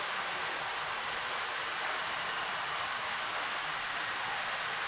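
Steady, even rushing noise with no breaks: the constant background of a commercial kitchen.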